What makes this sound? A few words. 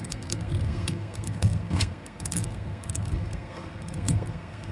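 plastic bricks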